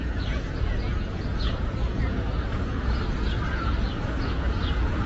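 Songbirds chirping in short, high notes, two or three a second, over a steady low rumble of outdoor background noise.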